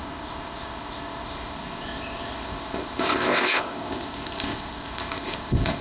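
Hand-tool handling: a brief rustling scrape ending in a small metal click just under three and a half seconds in, and a sharp tap near the end, over a low rumble.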